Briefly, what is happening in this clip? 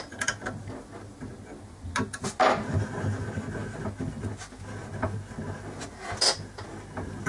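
Irregular small metal clicks, taps and knocks as the cross-slide carriage and handwheel of a home-made mini metal lathe are fitted together by hand.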